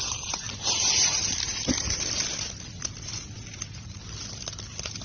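Rustling and crackling of leaves and undergrowth, loudest in the first two and a half seconds, then fainter with scattered small clicks.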